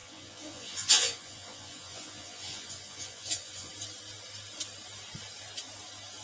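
Cumin seeds frying in a little hot oil in a steel kadhai: scattered crackles and pops, one louder about a second in, over a faint low hum.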